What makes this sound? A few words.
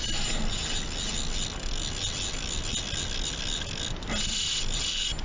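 fishing reel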